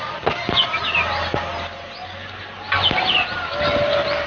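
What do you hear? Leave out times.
Outdoor ambience of small birds chirping, broken by several sharp clicks and knocks.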